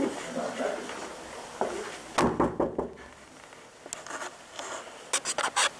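Sharp knocks and rattles: a quick cluster of four about two and a half seconds in, and another run of four or five near the end, over faint low muffled noise.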